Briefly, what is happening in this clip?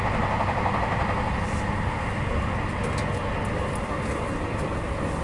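Running noise inside a JR Hokkaido 721 series 4000-subseries electric motor car with Toshiba GTO inverter drive, under way between stations: a steady rumble of wheels on rail with a few constant tones over it.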